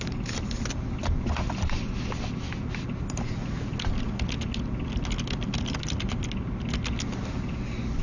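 Computer keyboard being typed on, short clicks in irregular runs, over a low steady hum.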